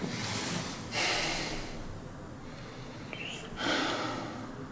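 A woman breathing heavily and gasping in her sleep, two long breathy breaths about a second apart from each other's start by three seconds, the distressed breathing of a nightmare.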